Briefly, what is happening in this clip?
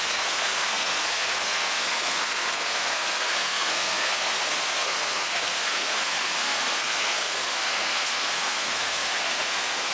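Hailstorm: a steady, dense hiss of hail coming down, unchanging throughout.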